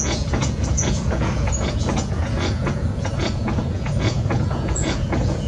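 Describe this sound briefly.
Potter's wheel running.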